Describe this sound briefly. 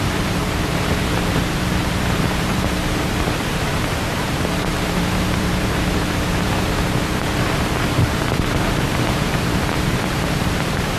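Steady hiss and low hum of an old film soundtrack, with a few faint scattered clicks.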